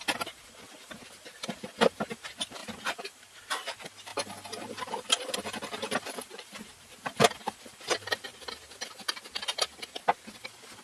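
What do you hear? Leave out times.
Irregular clicks and knocks of steel leaf-spring leaves and C-clamps being handled as a truck's front leaf-spring pack is stacked and clamped together.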